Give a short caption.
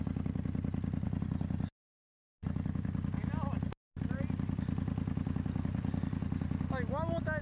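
Side-by-side UTV engine running steadily at low revs while the vehicle works against a tree on a rock-crawling trail.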